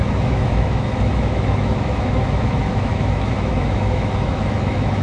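Steady low hum with a hiss above it, unchanging: constant background room noise.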